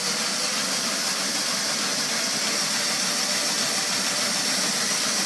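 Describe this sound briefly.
Battery-powered 12-volt electric motor driving a homemade ornithopter's wooden flapping wings: a steady whirring, hissing run.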